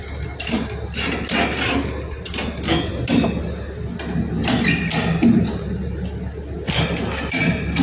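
Ratchet strap being cranked tight, its pawl and handle clicking in an irregular run of sharp clicks.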